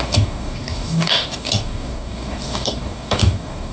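Tarot cards being handled and laid down onto a spread: a few faint, irregularly spaced clicks and taps as cards are flicked from the deck and set in place.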